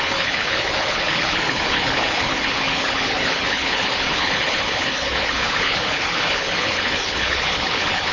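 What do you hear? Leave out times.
Homemade band sawmill running steadily as its blade saws lengthwise through a large block of dry, hard timber: an even cutting noise with a steady high whine over it.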